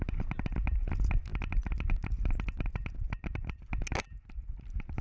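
A GoPro camera in a dog harness mount rattling and knocking rapidly as the beagle wearing it moves, several clatters a second with heavy low thumps and one louder knock near the end.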